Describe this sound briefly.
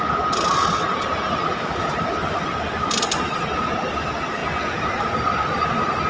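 Steady rushing background noise with a constant high-pitched whine running through it, broken by a few faint clicks.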